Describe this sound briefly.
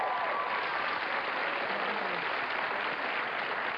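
Studio audience applauding and cheering.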